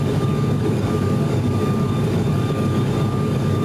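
Steady cabin drone of an ATR 42-600 in flight: the hum of its twin Pratt & Whitney PW127 turboprop engines and propellers, with a faint steady whine above it.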